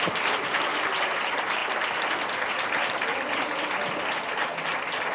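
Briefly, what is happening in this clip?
Audience applauding.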